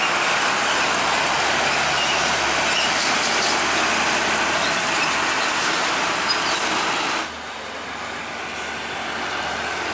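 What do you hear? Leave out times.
Heavy diesel trucks and other traffic driving past on a highway.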